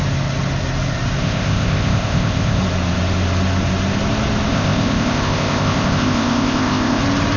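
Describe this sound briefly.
Carbureted small-block Chevy 350 V8 in a 1969 Chevelle, freshly fitted with Vortec heads and a Comp Cams camshaft, running and being revved by hand at the carburetor.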